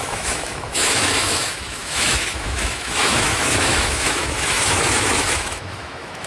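Four bursts of rustling noise, each half a second to a second long, over a quiet outdoor background.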